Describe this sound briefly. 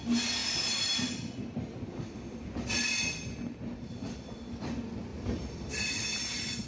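Passenger train coach rolling slowly, heard from inside the coach: a steady low rumble and hum of wheels on rail.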